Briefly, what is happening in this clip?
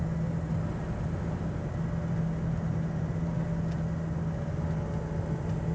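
Ford 6.0 Powerstroke V8 turbo-diesel pickup cruising at about 2000 rpm, heard from inside the cab: a steady engine and road drone with a strong low hum.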